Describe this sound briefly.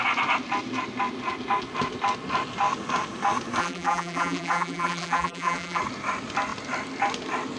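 Steam-locomotive chuffing from the ESU LokSound 5 sound decoder in a model LSWR Adams O2 tank engine, played through its bass-enhanced speaker.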